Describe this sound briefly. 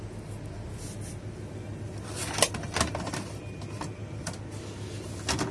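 VHS cassette pushed into the front-loading slot of a National G33 four-head VCR, with plastic clacks as it goes in and clicks of the loading mechanism as the machine takes the tape and starts play.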